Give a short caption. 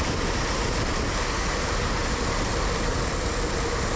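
Wind rushing over a bike-mounted action camera's microphone while riding, with road and traffic noise beneath.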